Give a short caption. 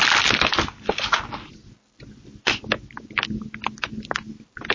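Clear plastic packaging crinkling and crackling as it is handled and unwrapped, with scattered clicks and small knocks.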